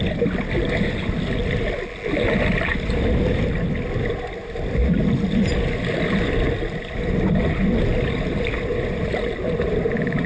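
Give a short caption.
Muffled underwater water noise picked up through a GoPro's sealed dive housing.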